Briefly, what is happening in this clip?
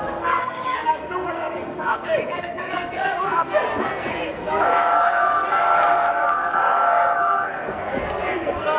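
Crowd of spectators in a large hall, many voices talking and calling out at once during an amateur boxing bout.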